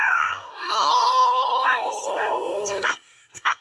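A boy's voice wailing without words: a cry that falls in pitch, then a long held high note that cuts off abruptly about three seconds in.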